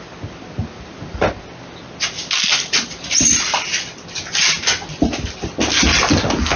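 Kittens scampering and playing on carpet: irregular scuffling and rustling of paws, claws and toys, in short scratchy bursts that come thick and fast from about two seconds in.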